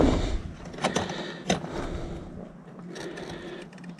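Copper wires being handled and twisted together with pliers inside a plastic electrical box. A soft rustle at the start is followed by scattered small clicks and scraping of metal jaws on wire.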